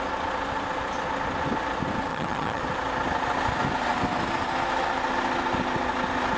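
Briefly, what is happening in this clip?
Steady engine and road-traffic noise from heavy vehicles running.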